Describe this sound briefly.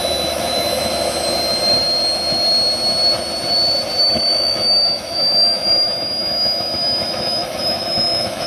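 Small microturbine jet engine spooling up.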